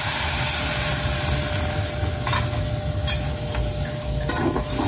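Spice paste in a hot wok sizzling and hissing as a little water is poured in to stop it scorching. The hiss is strongest at first and eases after about a second, and a few sharp clicks of a metal spatula against the wok follow.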